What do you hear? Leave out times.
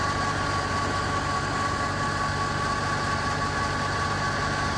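Small diesel engine of a reefer trailer's refrigeration unit running steadily at a constant speed, with a steady high whine over the engine note.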